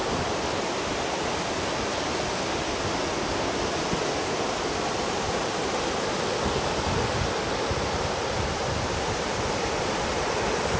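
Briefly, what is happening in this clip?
Steady rushing hiss of surf breaking on a flat sandy beach, with no single wave crash standing out.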